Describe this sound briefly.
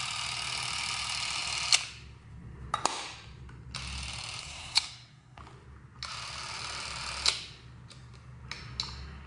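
Revue Cockpit S6L Super 8 cine camera (built by Chinon) running its small electric motor in about six separate runs of a steady whir.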